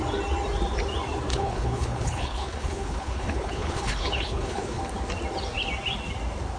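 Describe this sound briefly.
Footsteps of people walking a woodland trail through brush, with birds chirping throughout.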